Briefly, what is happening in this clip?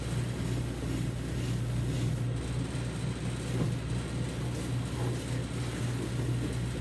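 Shoe finishing machine running, a shoe held against its spinning brush wheel to polish in wax: a steady motor hum with the hiss of the brush on the leather.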